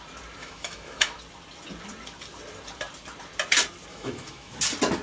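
Small clicks and knocks of a gloved hand working at a steam boiler's low-water cutoff control box, reconnecting its probe wire. The louder ones come about one, three and a half and five seconds in.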